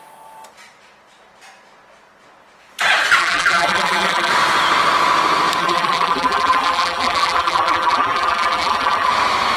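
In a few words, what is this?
motorcycle engine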